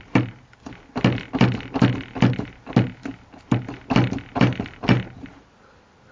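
A center punch struck with a hammer, about a dozen sharp taps at two to three a second that stop about five seconds in, marking a bolt-hole position on the casting.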